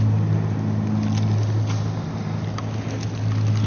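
A steady low hum with a few faint ticks over it.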